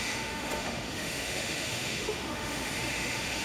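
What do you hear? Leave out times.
Hydraulic power unit of a pipe bending machine running steadily.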